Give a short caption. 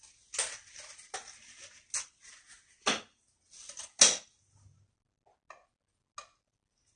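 Hands handling waxing supplies at a trolley.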